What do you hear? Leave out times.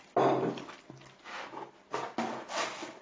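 Kitchen handling noises as gloved hands mix raw chicken pieces with seasoning in a plastic bowl.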